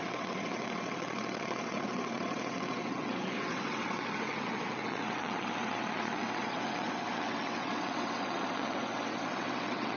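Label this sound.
tractor engine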